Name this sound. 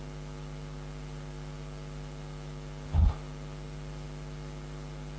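mains hum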